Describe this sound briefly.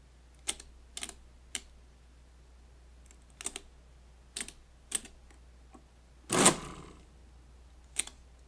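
Friden STW-10 electromechanical calculator.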